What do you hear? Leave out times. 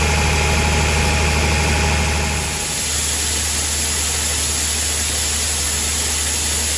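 Grain auger and engine running steadily while shelled corn pours from a truck's tailgate chute into the auger hopper.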